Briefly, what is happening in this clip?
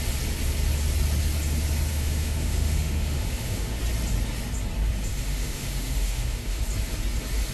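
Steady low rumble of a car driving, heard from inside the cabin, with a hiss of tyres running through shallow floodwater on the road.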